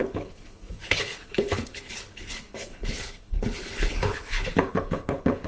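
Silicone spatula scraping thick cream from a plastic mixing bowl and knocking it off into a piping bag, an irregular run of soft scrapes and light knocks.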